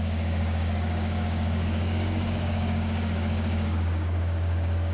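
Ursus 1214 tractor's six-cylinder diesel engine running steadily under load while pulling a plough, heard from inside the cab.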